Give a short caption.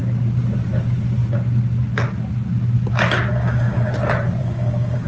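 A steady low hum.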